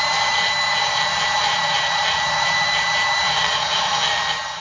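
Handheld grinder with a small burr grinding thin spots off a tractor's repaired rear-case casting, running at a steady high whine. It winds down and cuts off just before the end.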